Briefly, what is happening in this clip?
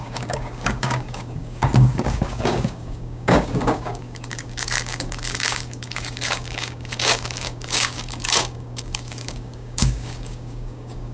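A trading-card box being opened by hand.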